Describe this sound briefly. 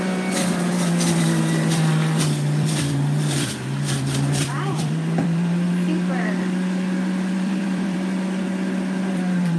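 Electric centrifugal juicer running with a steady motor whine that sags in pitch each time celery is pushed down the feed chute and picks back up as it clears, with crackling as the stalks are shredded.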